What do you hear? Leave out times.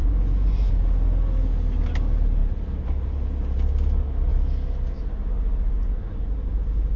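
Scania S460's 13-litre six-cylinder diesel engine running at low revs, heard from inside the cab, its pitch rising and falling as the truck manoeuvres slowly. Scattered short clicks and knocks over the engine rumble.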